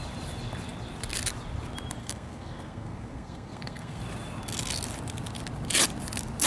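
A Jeep soft-top side window, fabric and clear vinyl in its frame, being turned over and handled: low rustling and crinkling, with a few short sharp rasps, the loudest near the end.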